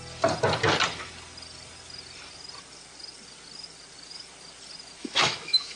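Knuckles knocking on a wooden door: a quick run of about four knocks under half a second in, then about three more near the end. Crickets chirp faintly throughout.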